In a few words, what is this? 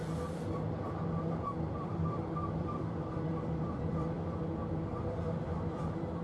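freight train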